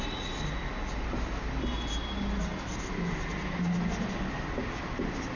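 Marker pen writing on a whiteboard: soft, scratchy strokes with a couple of brief faint squeaks.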